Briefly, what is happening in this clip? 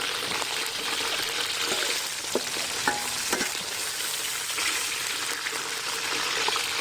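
Spiders deep-frying in hot oil in a metal wok, the oil sizzling steadily, while a metal slotted skimmer stirs them and clicks against the pan.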